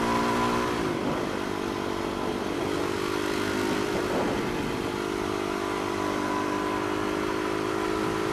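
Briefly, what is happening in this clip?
Husqvarna SMR 510 supermoto's single-cylinder engine heard on board at riding speed.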